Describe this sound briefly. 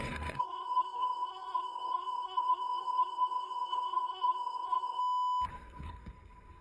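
Sea surf washing around a swimmer.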